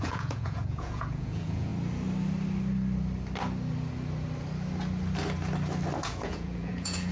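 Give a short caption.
Handling noise from unpacking: a small cardboard box being turned over and opened, with scattered taps and clicks.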